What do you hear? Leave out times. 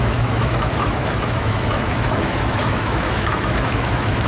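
Steady soft patter of heavy wet snow falling, with many small ticks as flakes land.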